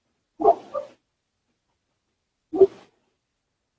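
A dog barking: a quick double bark about half a second in, then a single short bark about two seconds later.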